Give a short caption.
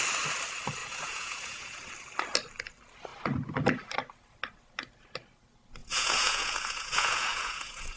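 Flux sizzling under a hot soldering iron as solder melts onto a zinc bar in a copper-foiled stained glass box. It comes in three spells that start sharply and fade. Light clicks and taps fall between them.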